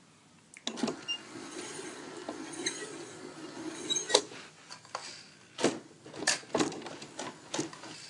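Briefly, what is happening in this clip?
Electric RC buggy's motor running in short spurts while it tows a toy RC boat across carpet.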